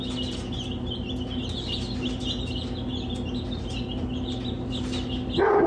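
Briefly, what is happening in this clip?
A group of young chicks peeping continuously in a brooder, with a steady low hum underneath.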